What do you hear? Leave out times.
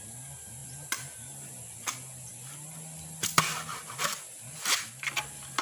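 Old bolo knife (itak) chopping and splitting green bamboo poles: irregular sharp knocks and cracks.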